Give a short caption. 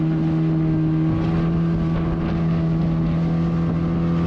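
Motorboat engine running steadily at speed, a constant hum over the noise of wind and rushing water.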